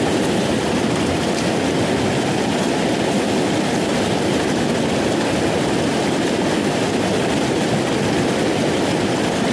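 White water pouring over a low spillway on a creek: a steady, even rush of water.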